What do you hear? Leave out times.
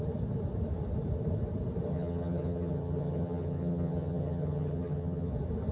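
Steady low rumble of tyres and engine heard from inside a vehicle cruising along a motorway, with a faint steady high whine above it.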